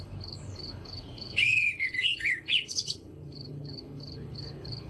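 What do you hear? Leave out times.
Orange-headed thrush singing.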